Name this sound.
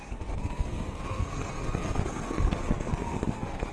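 siren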